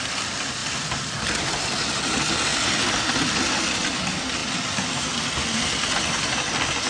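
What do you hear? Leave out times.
Battery-powered Plarail toy trains running: the small electric motors whir and the wheels rattle along plastic track in a steady noisy drone.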